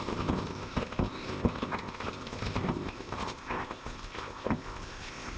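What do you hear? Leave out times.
Mountain bike riding down a dry dirt singletrack: tyres rolling over dirt and stones, with many quick rattles and knocks from the bike over the bumps, and wind rumbling on the microphone.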